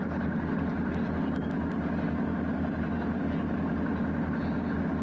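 Cruise boat's engine running steadily: a low, continuous drone with a fast, even pulse.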